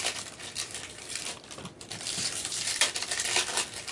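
Foil-wrapped trading card packs crinkling as they are handled: a light, irregular crackle of plastic wrappers.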